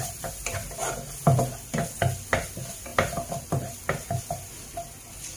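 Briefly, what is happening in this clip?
Chopped garlic and ginger sizzling in hot oil in a stone-coated frying pan, with a wooden spatula scraping and stirring against the pan in quick strokes.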